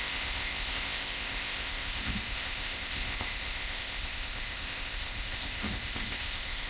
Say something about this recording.
Sound effects > Objects / House appliances
FOODCook-Samsung Galaxy Smartphone Meat, Dousing with Sizzles Nicholas Judy TDC
Dousing meat with sizzles.
douse, meat, sizzle